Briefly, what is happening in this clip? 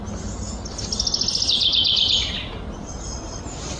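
Wild birds singing and calling.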